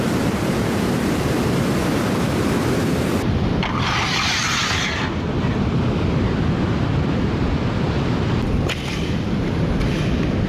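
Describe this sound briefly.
Steady rushing of a fast-flowing mountain river.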